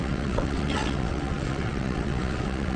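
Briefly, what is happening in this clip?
Steady low hum of kitchen machinery, with a few faint clicks.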